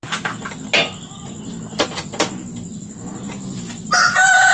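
A rooster crows once, about three and a half seconds in, the loudest sound here, lasting about a second. Before it come a few light clicks and knocks of hands and tools working on the car's front end.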